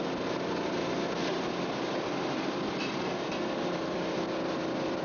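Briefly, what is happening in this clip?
Potato hopper's conveyor floor running with a load of potatoes, its drive machinery giving a steady mechanical drone over a rumbling noise.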